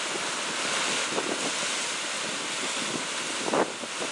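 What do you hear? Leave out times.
Ocean surf washing in over rocks and onto sand: a steady rushing wash.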